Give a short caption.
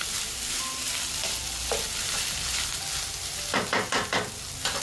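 Fried rice sizzling in a hot pan while a spatula stirs and breaks up the clumped rice.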